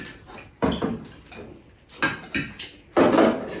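Forks clinking and scraping on ceramic dinner plates during a meal, a few separate short clinks, with a voice starting near the end.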